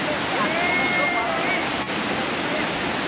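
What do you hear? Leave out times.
A three-tiered waterfall and the rapids below it, a steady loud rush of falling water.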